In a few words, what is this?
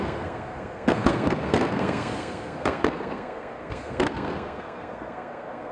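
fireworks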